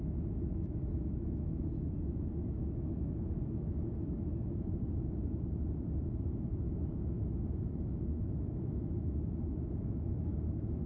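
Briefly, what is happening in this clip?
Steady low rumble of airflow and engines heard inside the cabin of a Boeing 737 MAX 8 jet airliner in descent.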